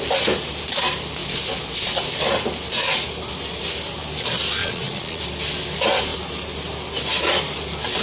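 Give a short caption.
Cooked rice stir-frying in a steel wok: a steady sizzle.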